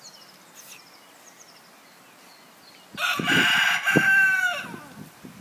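A rooster crowing once, about three and a half seconds in: a pitched call of about a second and a half that falls away at the end. Small birds chirp faintly before it.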